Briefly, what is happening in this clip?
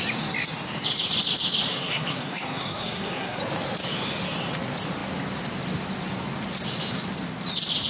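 Birdsong.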